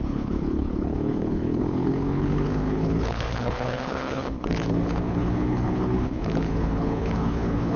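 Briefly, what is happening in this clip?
Husqvarna 701 Supermoto's single-cylinder engine under way.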